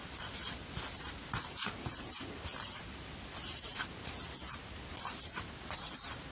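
Magic: The Gathering cards and their packaging being handled: faint, scratchy rustling and sliding, with a few light taps about 1.5 seconds in, about 5 seconds in and near the end.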